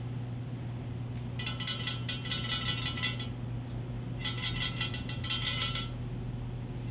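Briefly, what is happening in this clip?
A couple of metal nuts tied to a pull line rattling and clinking inside a motorcycle handlebar tube as the bar is shaken to work them through its bends, in about five separate bursts.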